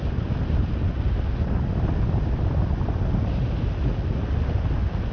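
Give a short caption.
Wind buffeting the microphone: a steady, low rumbling rush with no other clear sound standing out.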